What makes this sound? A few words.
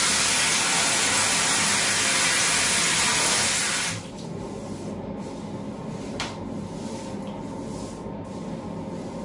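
shower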